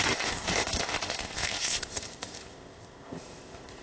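Foil trading-card pack crinkling and crackling as it is torn open by hand, a dense rustle that stops about two and a half seconds in, followed by a few faint clicks.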